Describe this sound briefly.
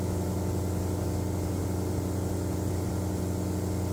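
Airboat engine and its open air propeller running steadily at speed, a loud, even drone heard from on board.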